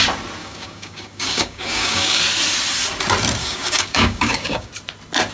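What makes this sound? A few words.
aluminium foil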